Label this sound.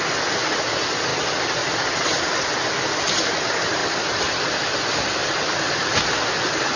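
stream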